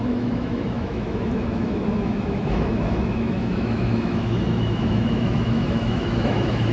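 Subway train rumbling in the tunnel, heard from the platform, slowly growing louder as it approaches, with a thin high squeal joining in about two-thirds of the way through.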